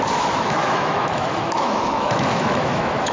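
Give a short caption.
Rubber handball rally: repeated sharp slaps of the ball struck by hand, hitting the wall and bouncing on the gym floor, over a steady background noise of the hall.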